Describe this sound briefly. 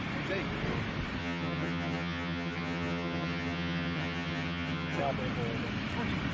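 Steady low rumbling noise of wind buffeting the microphone on an open beach, with a few faint words over it.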